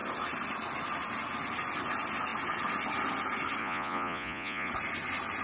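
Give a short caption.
CNC plasma cutter's torch hissing steadily as it cuts metal plate.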